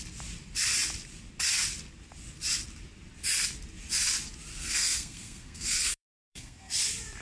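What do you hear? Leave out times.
A long-handled twig broom sweeping sandy dirt and dry leaves.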